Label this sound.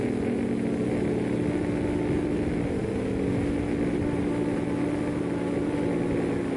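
drone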